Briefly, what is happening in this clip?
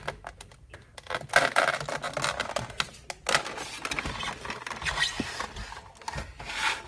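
A power cable plug is pushed into the socket on the back of a Dell LED monitor with a sharp click.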